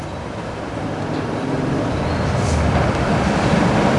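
A low rumble with no speech over it, swelling steadily louder.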